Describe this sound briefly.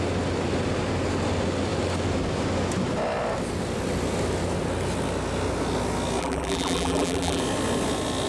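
Frigidaire FHWC253WB2 25,000 BTU wall air conditioner running on cool, its fan giving a loud, steady rush of air over a low hum.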